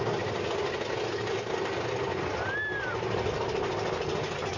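Big Thunder Mountain Railroad mine-train roller coaster heard from on board: a loud, steady, fast rattle and rumble of the train running along its track. About three seconds in, a short high-pitched sound rises and falls.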